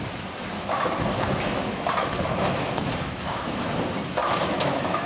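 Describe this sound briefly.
Bowling hall noise: bowling balls rumbling down the lanes and pins crashing on them, with several sharp crashes over the steady rumble.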